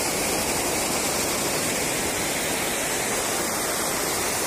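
Small waves breaking and washing up a sandy beach: a steady rush of surf that swells slightly about half a second in and eases a little near the end.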